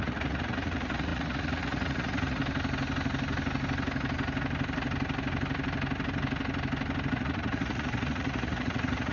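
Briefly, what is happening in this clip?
Iveco-Ford 75E14 lorry's four-cylinder diesel engine idling steadily, with an even low pulsing beat.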